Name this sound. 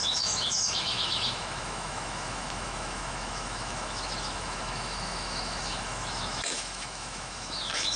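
obsidian core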